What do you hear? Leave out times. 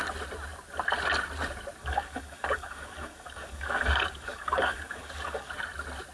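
Water rushing and splashing along the hull of a small wooden sailing dinghy under way, with wind buffeting the microphone as a steady low rumble.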